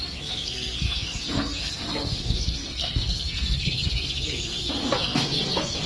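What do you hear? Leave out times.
Many caged canaries singing at once, a dense, continuous chorus of overlapping high trills and chirps.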